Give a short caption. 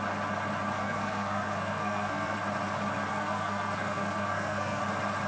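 Metal lathe running with a steady hum and gear whine while a carbide tool takes a light finishing cut along home-cast aluminium round stock.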